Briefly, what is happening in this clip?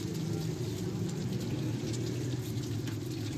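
Chapli kebabs and eggs frying in shallow oil in a wide flat pan: a steady crackling sizzle over a low rumble.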